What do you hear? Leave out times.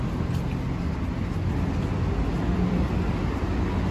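Busy city road traffic.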